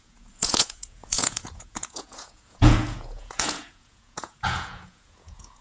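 Crackling and cracking of a toy surprise ball's plastic wrapping being handled and pulled at: sharp separate cracks about a second apart, with a duller thump about two and a half seconds in.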